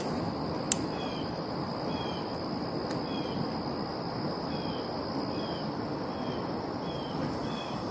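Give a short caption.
Outdoor insect ambience.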